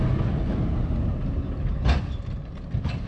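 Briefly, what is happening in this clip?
Case IH Puma 185 CVX tractor towing a manure spreader along a rough gravel track.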